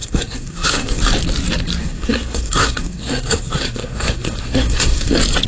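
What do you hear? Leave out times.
A person eating close to the microphone: biting and chewing with a steady run of quick wet mouth clicks and smacks.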